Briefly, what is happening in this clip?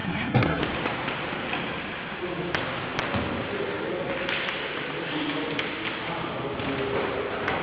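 Scattered knocks and thuds from wrestlers moving on gym floor mats and stepping onto a wooden vaulting box, over a steady loud hiss with faint voices in the background.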